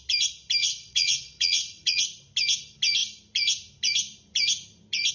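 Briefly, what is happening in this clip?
Masked lovebird calling: a sharp double chirp.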